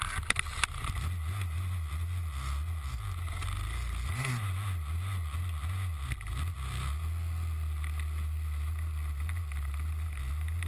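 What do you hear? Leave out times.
Yamaha YZ250F dirt bike's 250 cc four-stroke single-cylinder engine running under throttle while riding, its pitch rising and falling with the throttle.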